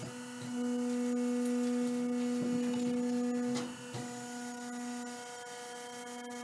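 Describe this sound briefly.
Electric squash-peeling machine running with a steady pitched hum as it turns a pumpkin against its peeling blades, with light knocks and scraping.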